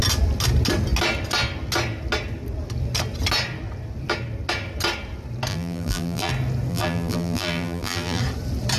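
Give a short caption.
Two steel spatulas chopping and scraping chicken pieces on a large flat iron tawa, giving fast runs of sharp metal clacks in bursts, over the sizzle of frying.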